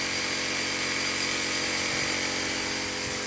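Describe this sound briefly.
Compressed-air spray gun hissing steadily as it sprays clear finish onto wood, over the steady hum of the air compressor's motor.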